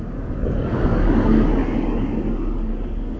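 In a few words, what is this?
car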